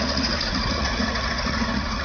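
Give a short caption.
Indo Farm 1026 orchard tractor's diesel engine running steadily while it pulls a rotavator through the soil.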